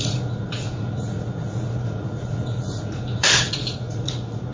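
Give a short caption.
Several sharp taps and knocks at irregular intervals.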